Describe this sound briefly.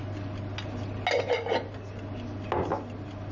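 Cutlery clinking and tapping against ceramic dishes while olives are served into a small bowl.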